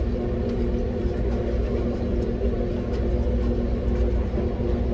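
Steady low machine hum with several even tones, overlaid by a few faint light clicks and taps from hand work on the unit.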